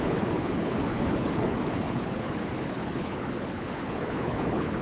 將軍岩, Lüdao Township - Rocky coast
Rocky coast, sound of the waves
Zoom H2n MS +XY